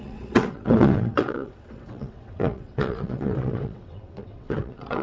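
A series of irregular hard knocks and clatters, some with a short scraping tail, as the plastic parts of a portable travel toilet are handled.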